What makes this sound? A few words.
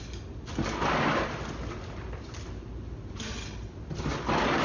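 pouring cereal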